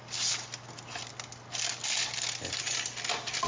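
Metal tongs scraping and crinkling the aluminium foil on a toaster oven tray as toasted pandesal are lifted out, in several short scrapes and rustles over a faint steady low hum.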